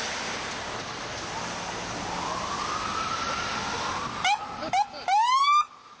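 NYPD patrol car siren over street traffic noise: a slow rising wail, then two short chirps and a louder rising whoop about four and a half to five and a half seconds in that cuts off suddenly.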